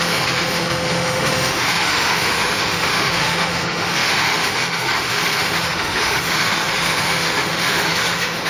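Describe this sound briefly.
A tractor engine runs steadily under load, driving a PTO-powered grass and fodder blower.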